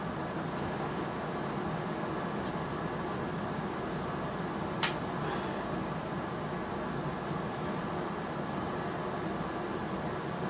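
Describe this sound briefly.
A steady mechanical hum throughout, broken by a few sharp clicks from handling a break-barrel air rifle.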